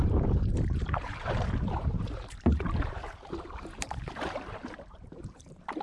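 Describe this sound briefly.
Double-bladed kayak paddle strokes splashing through the water.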